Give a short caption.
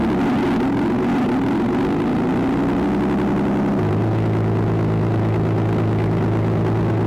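Onboard scale-sound system (GhostFiles sound samples through a Benedini amp and board) in an electric RC P-51 Mustang model, playing a simulated Merlin warbird engine sound.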